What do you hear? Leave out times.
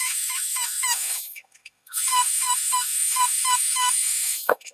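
Dremel rotary tool running with a fine-grit sanding head against EVA foam, a steady high hiss with a regular pulsing.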